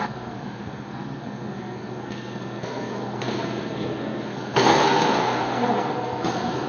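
Badminton rackets striking a shuttlecock in a doubles rally: sharp, echoing smacks, with a sudden louder hit about four and a half seconds in.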